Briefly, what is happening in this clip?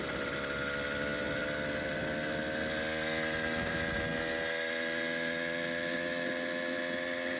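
Small motorized-bicycle engine running under way.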